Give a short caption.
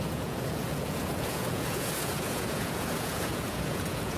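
Storm surf surging and breaking against a seawall, with wind buffeting the microphone.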